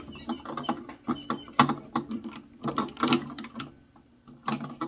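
Drill press chuck being worked with a chuck key to reset the drill bit higher: an irregular run of metal clicks and ratcheting knocks.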